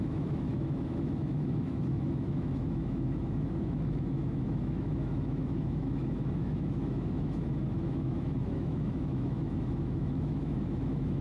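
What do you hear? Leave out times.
Steady low drone inside an airliner cabin on descent: jet engine and airflow noise heard from a window seat over the wing.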